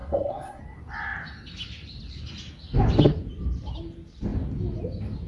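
House sparrows chirping: short, scattered chirps, with a louder, noisier burst about two and a half seconds in.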